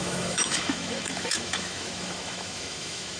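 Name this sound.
fishing reel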